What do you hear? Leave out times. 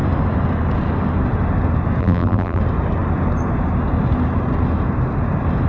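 Steady road and engine noise inside an Opel car's cabin while cruising on a highway, with a low hum under the tyre rush.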